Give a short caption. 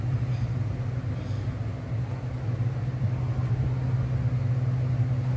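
A steady low mechanical hum, like a motor or fan running, with a brief soft hiss just after it begins.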